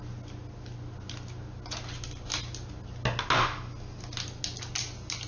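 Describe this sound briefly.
Hands working a sealed mystery toy package.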